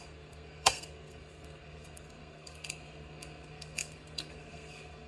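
An egg knocked twice against the rim of a plastic measuring cup, two sharp cracks with the second, about half a second in, the louder. A few faint ticks follow as the shell is pulled open.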